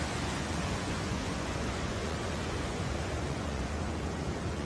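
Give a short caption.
Steady, even rushing of a fast-flowing flooded river carrying muddy water.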